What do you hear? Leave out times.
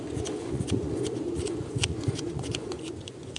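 Small folding knife whittling a green stick: a quick run of short, crisp cuts and scrapes as shavings come off.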